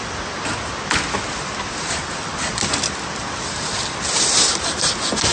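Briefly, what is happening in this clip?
Dry dead branches being snapped off a fallen tree for firewood: four sharp cracks.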